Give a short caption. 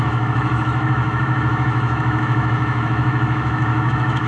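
Farm tractor's diesel engine running steadily, heard from inside the cab as it tows a forage wagon.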